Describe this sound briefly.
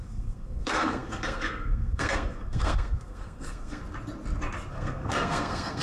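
Hidden gutter hangers being fitted into a galvanized steel gutter with pliers: an irregular string of sharp metal clicks and knocks, about eight in all.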